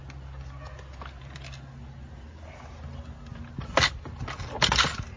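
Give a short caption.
Handling noise inside a van cabin: scattered clicks and rattles as a hand moves over the plastic centre console.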